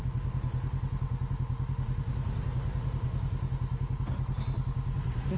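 Toyota 4Runner's 4.0-litre V6 engine running near idle while the truck crawls over rough dirt track, a steady, evenly pulsing low throb.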